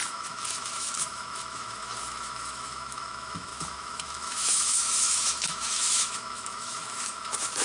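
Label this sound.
shrink wrap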